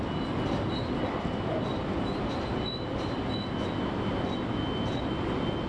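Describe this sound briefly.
Inside the front car of a Marine Liner electric train running at speed: a steady rumble of wheels and running gear, with a thin high whine that rises slightly in pitch.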